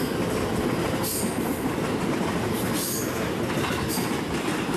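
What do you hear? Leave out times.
JR West 223 series electric train pulling away and running past close by: the traction motors' whine rises in pitch as it gathers speed, over the rumble of the cars, with several sharp clacks of wheels over rail joints.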